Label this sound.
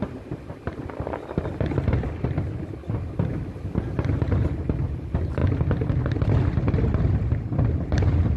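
fireworks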